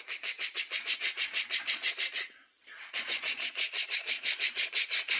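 Chugging sound of a toy building-block train: a fast, even chuff of about eight beats a second, in two runs with a short break about two and a half seconds in.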